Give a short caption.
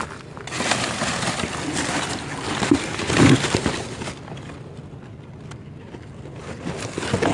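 Footsteps crunching over dry leaf litter and loose stones, with leaves rustling as plants are brushed aside, in three bouts. A few sharp knocks or snaps stand out.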